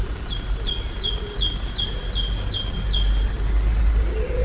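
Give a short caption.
A small songbird sings repeated phrases of quick, high notes at two alternating pitches, with short pauses between phrases.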